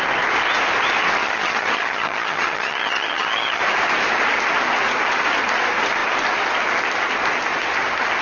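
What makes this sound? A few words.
applause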